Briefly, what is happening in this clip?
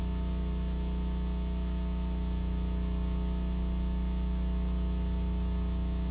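Steady electrical mains hum with a buzz of higher overtones and a constant hiss on the soundtrack of an old video recording.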